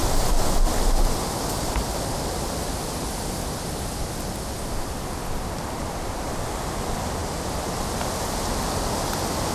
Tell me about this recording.
Wind in the grass at the shore of the rapids Husån where it flows out in the lake Inre Lemesjön. Cracking sounds from the nearby birch and some bird.In 2 km distance the bells of Trehörningsjö kyrka is playing. The recording was taking place during the soundwalk on the World Listening Day, 18th july 2010 - "Ljudvandring i Trehörningsjö".